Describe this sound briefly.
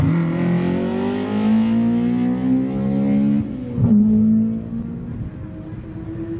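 Slalom car's engine driven hard.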